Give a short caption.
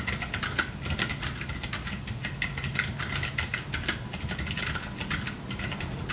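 Steady typing on a RedScarf 68 mechanical keyboard with Cherry MX Blue switches fitted with Jailhouse J-clip spacers, which take away the switches' click and shorten their travel, leaving them as tactile switches.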